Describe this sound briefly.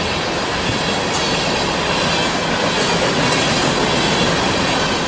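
Empty BNSF taconite ore cars rolling past close by: a steady rumble and clatter of steel wheels on the rails.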